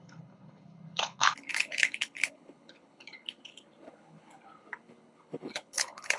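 Crisp, hollow pani puri shells cracking and crunching as they are picked up with chopsticks and eaten: irregular sharp cracks in two flurries, about a second in and again near the end, with scattered smaller ticks between.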